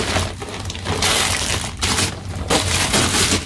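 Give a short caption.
Plastic mailer bag and plastic wrapping crinkling and rustling loudly in irregular bursts as the package is cut open and handled.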